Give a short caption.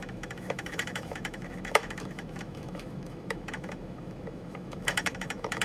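Light clicks and taps of a small screw and hand tools against the metal hull and steel gearbox of an RC tank.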